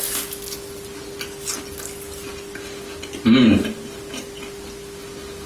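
A bite into a flaky-pastry spinach and ricotta roll, a short crackly crunch, followed by faint chewing. About three and a half seconds in, the eater makes a brief voiced hum with falling pitch.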